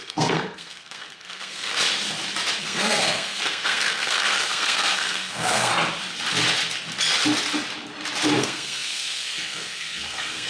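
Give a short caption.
A sheet of baking paper pulled off its roll, torn and crinkled by hand, giving irregular rustles and crackles.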